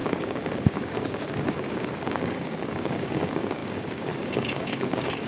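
Steady rain patter, with a sharp knock right at the start and another about a second in, and a run of light clicks near the end.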